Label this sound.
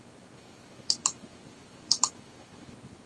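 computer mouse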